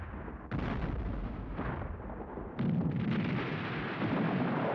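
Black-powder cannon firing and explosive charges going off: three heavy blasts, at the start, about half a second in and about two and a half seconds in, each trailing off in a long rumble.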